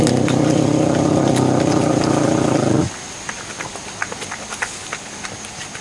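Ocelot making a steady low rumble that cuts off abruptly about two and a half seconds in. It is followed by faint scattered clicks as it mouths the egg.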